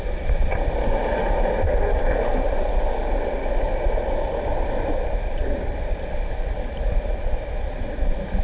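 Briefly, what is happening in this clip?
Underwater noise picked up by a camera in its waterproof housing.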